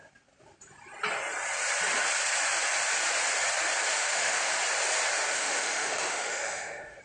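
Steady hiss of rushing air, like compressed air escaping, that starts suddenly about a second in, has a short click near the end, and then dies away.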